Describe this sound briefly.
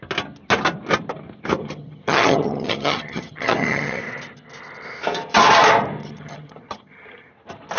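Sheet-metal stove pipe and combine auger parts being handled.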